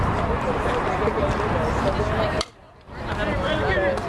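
Softball bat striking a pitched ball, one sharp hit about two and a half seconds in. Spectators' chatter runs under it, and the sound cuts out for a moment right after the hit.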